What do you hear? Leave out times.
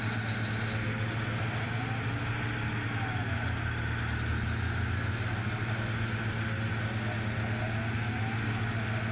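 Heavy diesel engines of a Cat tracked excavator and a large mining dump truck running with a steady low drone.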